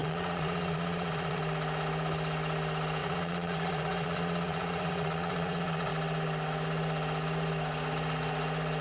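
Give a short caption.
Hy-Hoe 685B excavator's diesel engine idling steadily.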